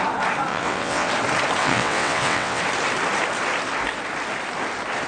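Studio audience applauding: many hands clapping in a steady, dense patter.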